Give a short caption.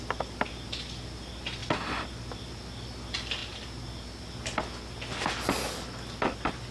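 Scattered light clicks and taps with short rustles, over a faint steady hum.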